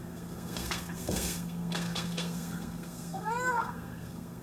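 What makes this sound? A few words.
cat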